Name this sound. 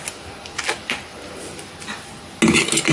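fork and dish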